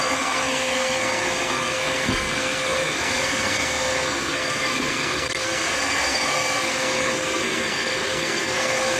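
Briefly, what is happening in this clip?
Corded upright vacuum cleaner running steadily as it is pushed over carpet, a constant motor hum with a whine under the rush of air. A few brief low bumps now and then.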